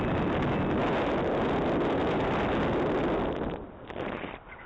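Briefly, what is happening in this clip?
Wind buffeting the microphone of a camera carried in flight under a paraglider.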